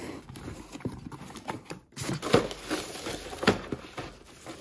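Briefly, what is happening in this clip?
Cardboard parcel being unboxed by hand: packing tape cut, flaps opened, and honeycomb kraft-paper wrapping crinkling and rustling as it is pulled out. Irregular sharp taps and knocks come from boxes and cardboard being handled.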